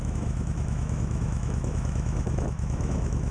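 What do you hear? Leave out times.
2009 Yamaha VMax's V4 engine idling steadily through an Akrapovic mid pipe and Remus mufflers, with the throttle blipped.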